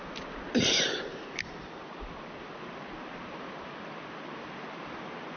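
Steady rush of a fast-running small mountain creek. About half a second in comes a brief louder swish, with a few sharp clicks around it, likely the handling of the rod and spinning reel.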